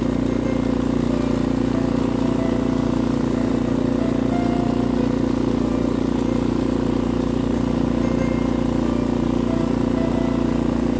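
An engine running steadily at one constant speed, with an even hum and no revving.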